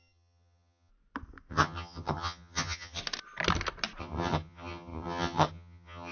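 Hands handling a Reely Eraser RC car's plastic parts: a dense run of sharp clicks and knocks, giving way to a rustling scrape near the end as the body shell is moved.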